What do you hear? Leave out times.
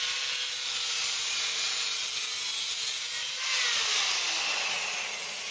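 Angle grinder with a cutting disc slicing through the sheet steel at the top of a Mk3 Ford Cortina's A-post, running steadily with its whine wavering a little as it bites.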